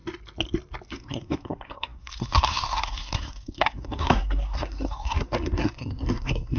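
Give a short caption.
Close-miked bites into crispy fried chicken: the batter crust crunches and crackles in several loud stretches, with wet chewing and smaller crunches in between.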